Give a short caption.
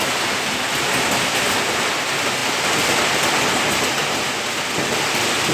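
Hailstorm: hail and heavy rain pelting down steadily.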